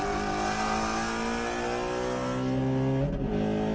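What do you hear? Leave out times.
A car engine at full throttle accelerating hard, its pitch climbing steadily through each gear.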